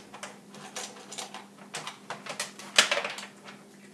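Small dog chewing dog food: a string of irregular crunches, about two or three a second, with one louder clatter about three seconds in.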